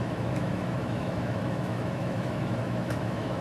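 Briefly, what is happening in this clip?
Steady hum of a small electric motor with a constant hiss, unchanging throughout, with a few faint clicks.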